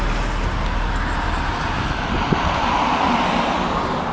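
Road traffic going by, a vehicle passing with its noise swelling about three seconds in, over a low rumble. A single short knock about two and a half seconds in.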